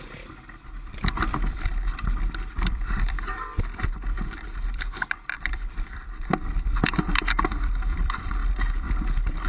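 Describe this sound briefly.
Off-road motorcycle engine running and revving along a rough dirt trail, heard from the moving bike, with frequent knocks and rattles from the bumps.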